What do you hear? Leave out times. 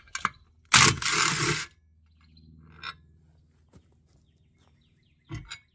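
Scattered clicks and knocks from a travel-trailer spare tire being handled and taken off its mount.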